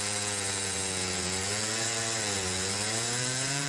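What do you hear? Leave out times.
Homelite 410 two-stroke chainsaw cutting through an oak log, its engine labouring under load with the pitch repeatedly dipping and recovering. The saw has slowed noticeably: its chain was dulled by dirt or a rock in this cut and needs filing.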